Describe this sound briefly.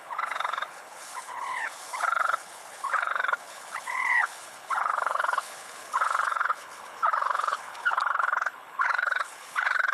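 Wild turkey tom gobbling over and over. The calls start faint, grow louder.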